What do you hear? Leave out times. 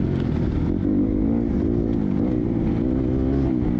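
Dirt bike engine revving up and down as the throttle is worked.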